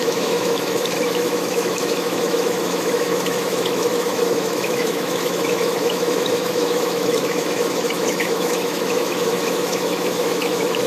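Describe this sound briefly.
Steady aquarium water trickling and splashing, with a constant low hum from equipment running underneath.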